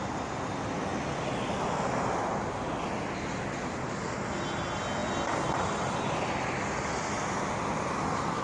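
Steady city traffic noise from cars on a nearby road.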